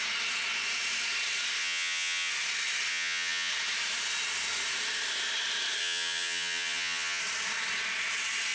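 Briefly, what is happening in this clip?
Cessna Citation XLS+ business jet's twin Pratt & Whitney Canada PW545C turbofans running as the jet passes close by on the ground: a steady, loud, high jet whine over a rushing roar.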